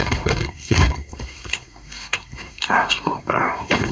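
Close-miked chewing with wet lip smacks and mouth clicks, irregular, the sharpest smack about a second in and another just before the end.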